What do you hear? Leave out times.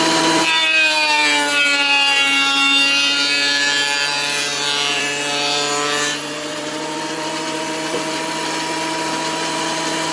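Benchtop thickness planer running.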